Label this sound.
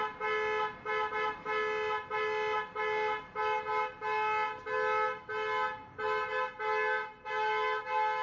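car horn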